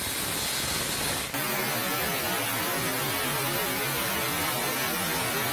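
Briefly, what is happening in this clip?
Angle grinder with a thin cut-off disc cutting through a hardened steel circular saw blade.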